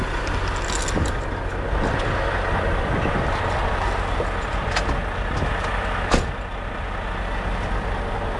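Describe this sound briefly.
Volvo semi-truck on the road, heard from the cab: a steady low engine drone and road noise, with frequent small rattles and clicks and three sharper knocks.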